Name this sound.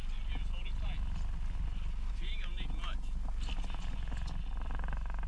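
wind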